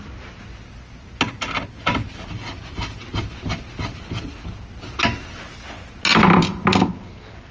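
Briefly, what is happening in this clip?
Handling noises from reinstalling a microwave's control circuit board: irregular clicks, knocks and scraping of the board, its sheet-metal bracket and a screwdriver.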